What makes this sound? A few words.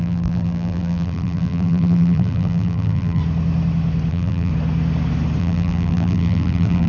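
pickup truck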